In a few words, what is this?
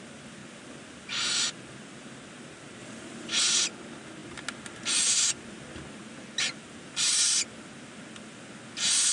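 barn owl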